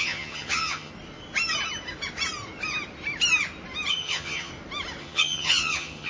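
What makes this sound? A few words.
birds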